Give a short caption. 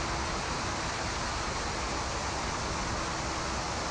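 Steady rush of wind over a camera mounted outside a Maule M5-180C light aircraft in flight.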